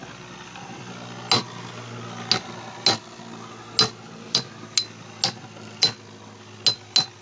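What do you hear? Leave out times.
Two metal Beyblade spinning tops, one a Hasbro Metal Fury Phantom Orion, battling in a stadium, their metal wheels clashing in sharp ringing clicks.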